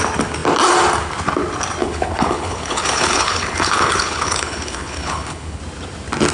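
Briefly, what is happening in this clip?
Plastic toys and cases being opened and handled by hand, with small beads and bits dropping onto slime: irregular plastic clicks, crinkles and taps.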